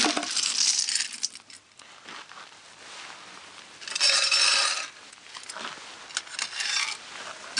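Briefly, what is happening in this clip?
Wood pellets scooped from a metal pail and poured into the hopper of a small pellet stove, rattling and clinking in irregular bursts.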